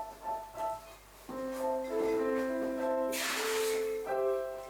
Pavia, Italy - Dishes and piano
Sound of someone exercising piano on the backroung, someone else putting in order the kitchen on the foreground.